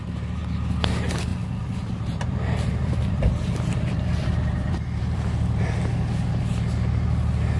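Off-road SUV's engine running steadily at low revs, a deep even hum, with a few light knocks and one dull thud about halfway through.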